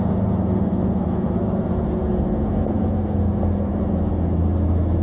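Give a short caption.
Bus engine and cabin noise heard from inside the bus.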